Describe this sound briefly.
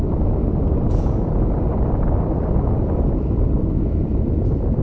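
A steady low rumble with no tune or rhythm.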